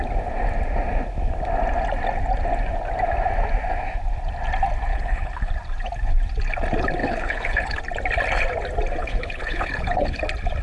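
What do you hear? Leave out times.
River current rushing and gurgling, heard from a camera held under the water.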